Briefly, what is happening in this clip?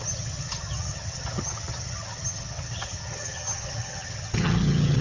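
Countryside ambience.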